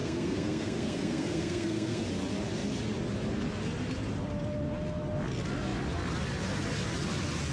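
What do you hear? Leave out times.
A large pack of dirt bikes running at full throttle together, a dense mass of engines with pitches rising as they accelerate past.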